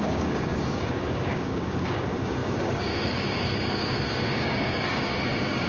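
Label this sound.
ferry engine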